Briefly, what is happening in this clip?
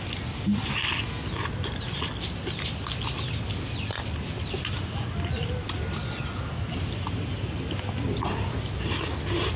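Close eating sounds of chewing and lip-smacking.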